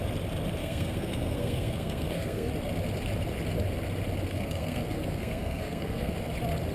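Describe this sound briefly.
Steady rushing outdoor noise, mostly low rumble, with the splashing of a small fountain close by.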